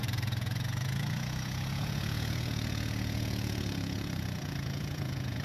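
Quad bike (ATV) engine running steadily while ploughing through deep water, over a steady hiss of churning, splashing water.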